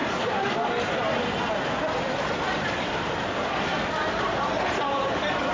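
Voices talking and calling on a busy station platform, over the steady rolling noise of passenger train coaches moving slowly past.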